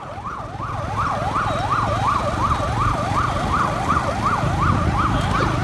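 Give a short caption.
Emergency vehicle siren yelping.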